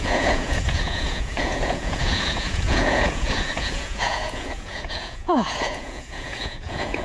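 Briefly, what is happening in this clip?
Downhill mountain bike descending a muddy dirt track, heard from a rider-mounted camera: wind on the microphone, tyres on the dirt and the bike's irregular rattling knocks, with the rider breathing hard.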